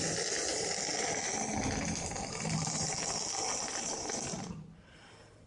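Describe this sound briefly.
Someone sucking air by mouth through a thin plastic tube from a jar submarine model sitting in a tub of water: three long, airy, snore-like pulls.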